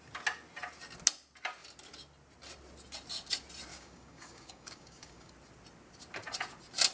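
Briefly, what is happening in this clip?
Fan frame and wire fan clips clicking and scraping against the aluminium fin stack of a Noctua NH-D15S CPU cooler as the fan is clipped onto it: many small, irregular clicks and light metallic rattles.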